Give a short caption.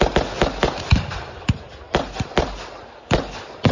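Fireworks display.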